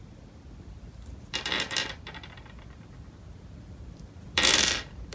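Small plastic slime charms clicking and clattering against a hard tabletop and each other as they are handled and set down, in two brief bursts, the second one louder, about four and a half seconds in.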